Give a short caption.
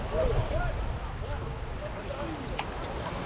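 Low, indistinct voices of the outrigger canoe crew over a steady rumble of wind on the microphone, with no paddling strokes.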